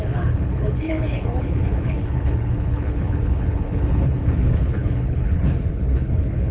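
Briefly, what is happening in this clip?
Rubber-tyred automated guideway train running with a steady low rumble.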